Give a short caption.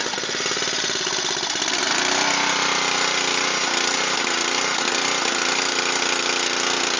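1987 8 hp Briggs & Stratton single-cylinder engine on a Snapper rear-engine mower running rough.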